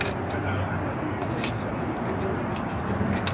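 A few faint metal clicks as a kerosene lantern burner is worked into place in its fount, over a steady low background hum.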